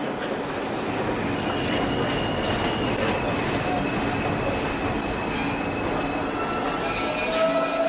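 Subway train running on the rails with a steady rumble and hum. Its wheels squeal in thin high tones from about a second in, and the squeal is loudest near the end.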